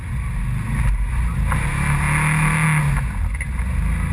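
Polaris RZR side-by-side engine running with a low rumble, revving up about one and a half seconds in and dropping back to idle a couple of seconds later.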